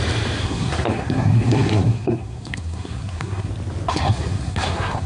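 A spatula scraping and knocking against a nonstick electric skillet as cooked chicken is scooped out onto a serving plate, with a few sharp clicks, loudest about a second and one and a half seconds in, over a steady low hum.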